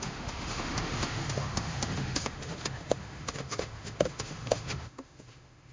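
Metal spoon clinking and scraping against a stainless steel mixing bowl as a wet seafood salad is tossed, a rapid irregular run of sharp clinks. Under it a steady low rumble, which drops away suddenly about four and a half seconds in, leaving a few quieter clinks.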